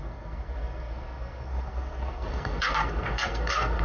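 A metal hobby tool scraping and mashing plastic sprue in a small dish of liquid plastic cement to make sprue goo. It starts nearly three seconds in, as a quick run of short scratchy strokes, several a second.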